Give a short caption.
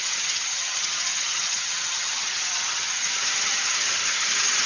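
N-gauge model train running on plastic viaduct track: a steady, hissing rattle of small wheels on the rails, with a faint steady motor whine.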